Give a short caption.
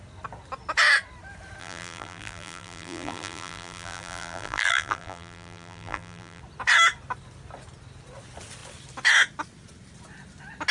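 Red junglefowl hen cackling to call the rooster.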